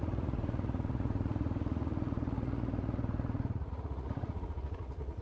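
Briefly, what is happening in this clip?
Motorcycle engine running under way.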